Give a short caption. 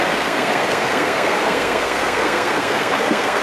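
A shallow, rocky creek running fast.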